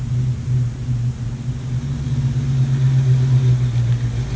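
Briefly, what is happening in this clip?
A 1966 Ford Mustang coupe's factory V8 running as the car approaches, its steady low exhaust note growing louder as it comes closer.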